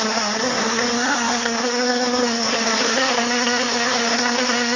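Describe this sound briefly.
Brushless motors and 6-inch propellers of an FPV quadcopter heard through its onboard camera: a steady droning whine whose pitch wanders up and down with the throttle.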